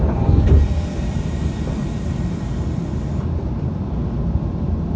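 Tokyo Metro Marunouchi Line 2000 series subway car with its doors closing: a knock about half a second in, a hiss lasting a couple of seconds, then a steady low rumble inside the car as the train gets under way.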